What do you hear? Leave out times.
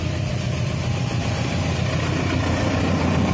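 Diesel locomotive hauling a train of tank wagons past close by, its engine running loud and steady over the noise of the train on the track.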